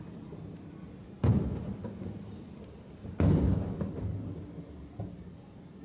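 Two booms from aerial firework shells bursting, about two seconds apart, each followed by a long rumbling echo that dies away.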